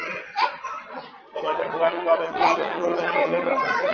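Chatter of several people talking at once, with some laughter.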